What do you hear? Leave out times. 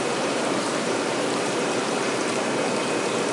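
Water pouring and splashing steadily into a fish-rearing tank from an inflow pipe, churning the surface into bubbles. It makes an even rushing sound.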